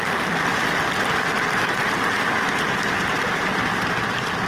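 Large audience applauding: dense, steady clapping that slowly dies down near the end.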